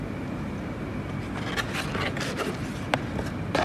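A cardboard shipping box being opened by hand: intermittent scraping and rustling of the cardboard lid and flaps, with a sharp click about three seconds in, over a steady low background rumble.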